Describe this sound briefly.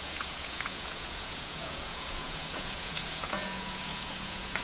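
Chopped onion and minced garlic sizzling in hot oil in a nonstick wok as they are sautéed, stirred with a spatula that gives a few light clicks against the pan.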